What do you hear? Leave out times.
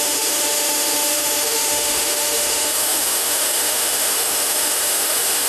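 Active VE52 electric pressure washer running steadily under load. The motor and pump hum at a steady pitch over the hiss of a 40-degree 4.0 nozzle spraying at about 1,025 PSI into a bucket for a timed flow test.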